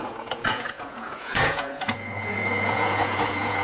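Electric tilt-head stand mixer: two knocks as the steel bowl and mixer head are set in place, then the motor starts about one and a half seconds in and runs with a steady hum, beating icing.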